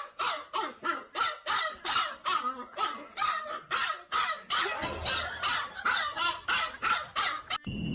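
Husky puppy barking over and over, about three short barks a second. Near the end it cuts off suddenly into a steady hiss.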